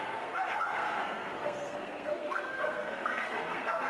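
A small dog yipping and barking in several high calls over the steady murmur of an arena crowd.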